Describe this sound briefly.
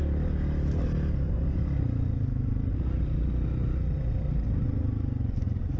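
Honda CRF230F dirt bike's single-cylinder four-stroke engine running at low trail speed, its note dropping and rising a few times as the throttle changes. A few faint clicks over the engine.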